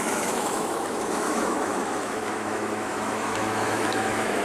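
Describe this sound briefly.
Southern Class 377 Electrostar electric multiple unit running on the line, a steady loud rumble of wheels on rail.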